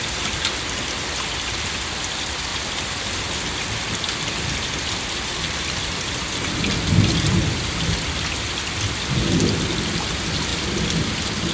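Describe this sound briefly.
Steady rain during a thunderstorm.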